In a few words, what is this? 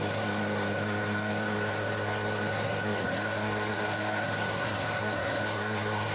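leaf blower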